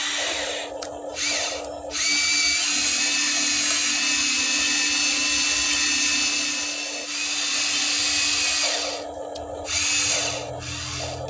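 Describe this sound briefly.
Huina 1593 RC excavator's small electric motors and gearboxes whining.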